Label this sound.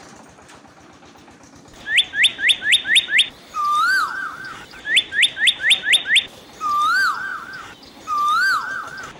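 bird call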